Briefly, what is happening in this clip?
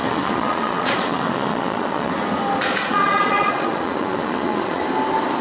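Street tram running along its rails.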